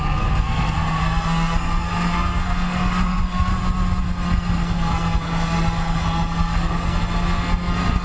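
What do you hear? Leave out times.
Go-kart engine heard from onboard during a lap, its pitch climbing steadily as it accelerates along the straights.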